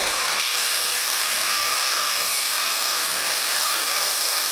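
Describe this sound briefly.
Festool HKC55 18V cordless circular saw spinning up and cutting through wood, a loud steady whine and rasp of the blade in the cut.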